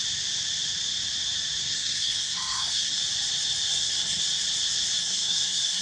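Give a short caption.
Steady, high-pitched insect chorus buzzing without a break, with a few faint short squeaks from young monkeys now and then.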